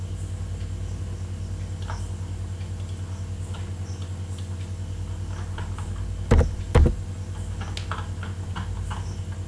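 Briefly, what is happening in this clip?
Computer mouse clicking.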